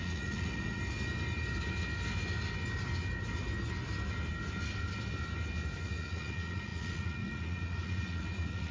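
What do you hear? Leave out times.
Freight train cars rolling past: a steady, loud low rumble of steel wheels on rail.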